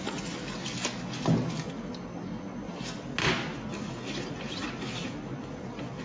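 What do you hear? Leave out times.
Gloved hands handling a zippered handbag and its plastic wrapping: faint rustling.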